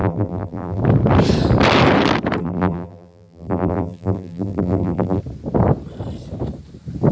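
Strong wind buffeting a phone's microphone in loud, irregular gusts, with a brief lull about two and a half seconds in.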